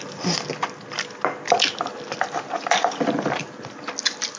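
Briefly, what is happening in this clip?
Close-up eating sounds: chewing, lip smacks and gnawing on braised oxtail.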